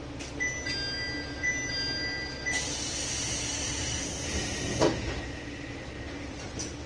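Diesel railcar idling at a station stop: a chime of short, steady high tones plays for about two seconds, then a loud burst of compressed-air hiss as the doors close, ending in a thud about four and a half seconds in.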